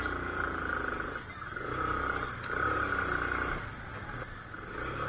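Keeway RKS 100 motorcycle's single-cylinder 100 cc four-stroke engine running at low speed, swelling and easing a few times with the throttle.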